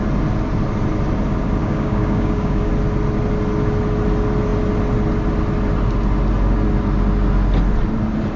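JCB 3CX Stage V backhoe loader's four-cylinder diesel engine running steadily at working revs, heard from inside the cab, with a steady hydraulic whine as the backhoe arm is worked on the joysticks. The whine fades out about seven and a half seconds in.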